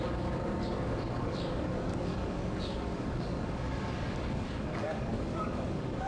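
Steady low rumble of outdoor background noise on a camcorder microphone, with faint, short high-pitched chirps recurring throughout.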